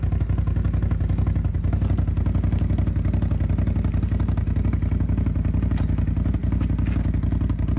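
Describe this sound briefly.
ATV engine running steadily at a constant speed, with some clatter from the machine.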